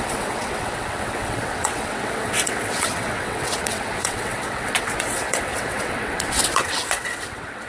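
Pickleball dinking rally: sharp, hollow pocks of the plastic ball coming off paddles and bouncing on the hard court, about ten in irregular succession, the loudest near the end.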